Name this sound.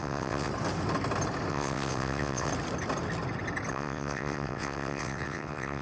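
car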